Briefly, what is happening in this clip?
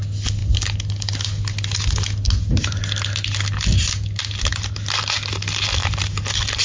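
Foil wrapper of a Donruss basketball trading-card pack crinkling in the hands and being torn open, with dense crackles and rustles throughout.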